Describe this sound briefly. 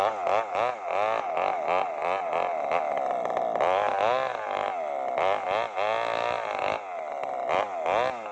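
Maestro mini chainsaw running under load while ripping a sengon log lengthwise, its engine pitch rising and falling over and over as the chain bites into the wood and eases off.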